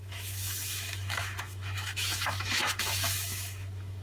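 A page of a hardcover picture book being turned by hand: a soft paper rustle lasting about three seconds, with a few light clicks as the page is handled.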